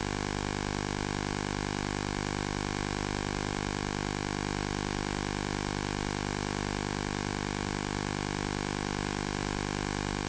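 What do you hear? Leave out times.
Steady static hiss with a faint electrical buzz, unchanging throughout: the noise of the FPV video link's audio channel rather than the plane's motor.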